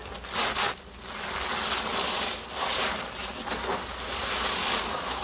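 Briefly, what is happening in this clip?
Rubber-gloved hands squeezing and kneading a sponge soaked in thick Comet cleanser foam: wet squelching with scattered small pops and stretches of fizzing, hissing lather that swell and fade.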